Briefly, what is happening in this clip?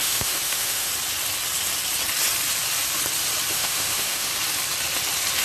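Simmered adobo chicken pieces frying in hot oil with browned garlic in a pan: a steady sizzle with a few small pops.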